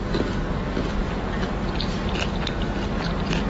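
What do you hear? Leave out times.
Someone chewing food close to the microphone: faint, irregular small crunches and clicks over a low steady room hum.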